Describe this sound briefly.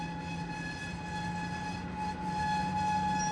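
Diesel-hauled freight train at a grade crossing.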